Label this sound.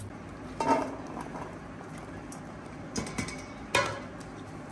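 water splash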